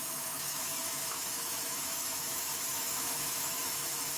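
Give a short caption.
KitchenAid stand mixer with a wire whisk, set to speed 9, beating egg yolks in its stainless steel bowl.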